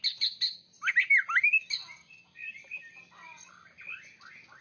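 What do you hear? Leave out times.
White-rumped shama (murai batu) singing continuously: rapid, varied phrases of whistled and sweeping notes, delivered in bursts with brief pauses.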